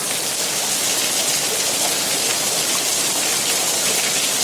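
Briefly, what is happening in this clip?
Steady rain falling, an even, dense patter that holds at one level throughout.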